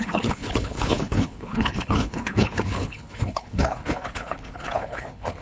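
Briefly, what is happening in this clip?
Thoroughbred horse chewing feed.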